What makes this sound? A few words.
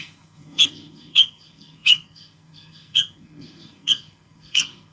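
bird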